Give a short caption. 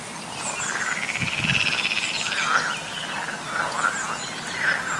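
A chorus of frogs croaking: many short, quick croaks overlapping one another.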